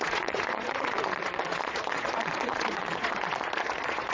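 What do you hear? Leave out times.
Steady applause from a stadium crowd, many hands clapping at once without letting up.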